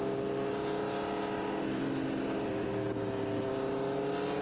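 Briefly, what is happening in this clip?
2023 Yamaha MT-10's crossplane inline-four engine under way, its pitch rising and falling with the throttle, with four brief dips in the sound. Steady wind rush runs underneath.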